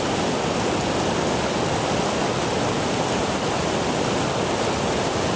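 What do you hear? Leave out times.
River water rushing, a loud, steady, unbroken flow.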